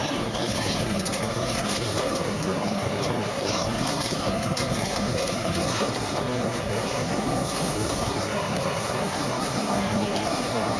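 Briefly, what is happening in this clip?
Keihan limited express electric train running at speed, heard from inside the front car: a steady rumble of wheels on rail with a low motor hum and scattered clicks from the rail joints.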